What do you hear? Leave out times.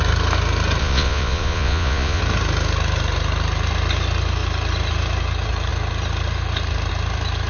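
Farm tractor's diesel engine running steadily under load while pulling a ridger through the soil.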